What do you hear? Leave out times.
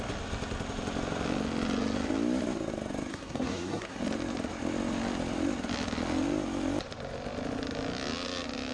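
Husqvarna TE250 dirt bike engine revving up and down under changing throttle while being ridden, its pitch rising and falling again and again, with brief drops where the throttle closes.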